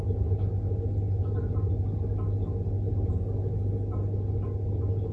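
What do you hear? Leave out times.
Aquarium pump humming steadily at a low pitch, with faint irregular light ticks over it.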